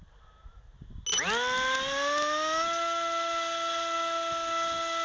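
Zagi v4 flying wing's motor and propeller throttling up, heard through its onboard camera: a whine that starts suddenly about a second in, rises quickly in pitch, then holds steady at full power. Low wind rumble on the microphone underneath.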